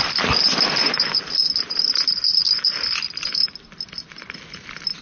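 Insects, most likely crickets, chirping in a steady, pulsing high trill. For the first three and a half seconds there is also close rustling and scuffing with a few clicks, and after it stops only the insects remain.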